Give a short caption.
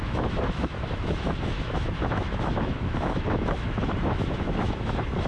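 Wind buffeting the microphone over the running engine and exhaust of a Honda Super Cub C125, its small single-cylinder four-stroke, while riding along. It is steady throughout, with the rumble heaviest at the low end.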